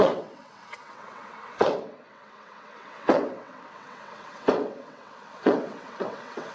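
Heavy equipment at work: a steady engine running under a heavy knock about every second and a half, each with a short ringing decay. The knocks weaken near the end.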